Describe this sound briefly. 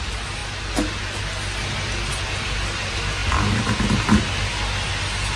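Handling sounds from a small plastic hand-press citrus juicing cup as orange and lime halves are set on it and pressed.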